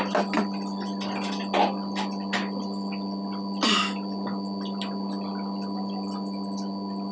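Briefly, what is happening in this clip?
A steady low hum of a few fixed tones.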